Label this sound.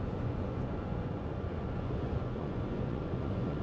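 car interior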